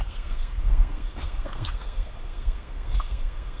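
Shallow river water splashing and sloshing as a small fish, a chub, is brought in by hand, over a steady low rumble on the microphone.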